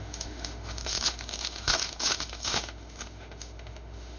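Crinkling and rustling of plastic trading-card packaging handled by gloved hands, in a run of sharp crackles about one to three seconds in that then die down.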